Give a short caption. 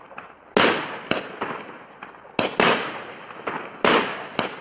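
A 25-shot firework cake firing its shots one after another.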